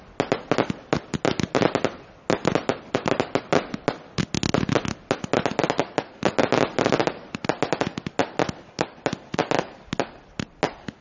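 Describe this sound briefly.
Professional fireworks display.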